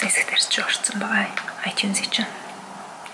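A woman speaking softly, close to a whisper, through the first half, then a couple of faint clicks.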